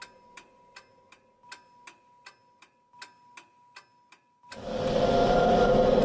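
Steady clock-like ticking, about three ticks a second, over a faint held tone. About four and a half seconds in, a loud swelling whoosh with a held tone cuts in.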